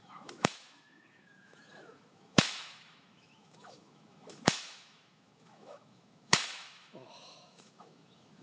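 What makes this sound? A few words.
whip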